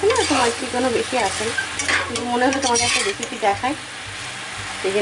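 Spice-coated mutton pieces sizzling as they fry in a pot, stirred and turned with a spatula that scrapes against the pan.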